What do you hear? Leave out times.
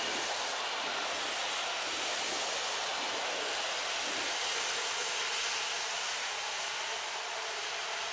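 A passenger train hauled by an EU07 electric locomotive passes close by at speed.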